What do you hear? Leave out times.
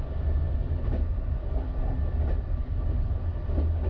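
Steady low rumble of a train, heard from inside a sleeper-coach compartment.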